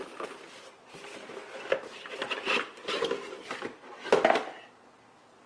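Cardboard box being handled and opened and a plastic spill-free funnel kit lifted out: rustling cardboard and clattering plastic parts, with the loudest clatter about four and a half seconds in.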